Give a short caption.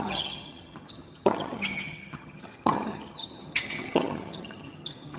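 Tennis rally on a hard court.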